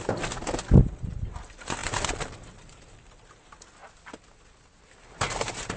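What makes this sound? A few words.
pigeon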